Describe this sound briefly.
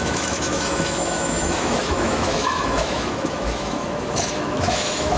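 Manchester Metrolink T-68 tram running past close by on curved street track: the rumble and rattle of its wheels and running gear, with high-pitched wheel squeal coming and going as it takes the curve.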